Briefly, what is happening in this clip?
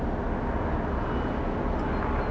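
Diesel locomotive engine running steadily as the locomotive passes close below.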